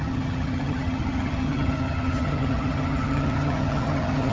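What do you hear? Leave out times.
Diesel engines of a line of concrete mixer trucks idling, a steady low hum that holds evenly throughout.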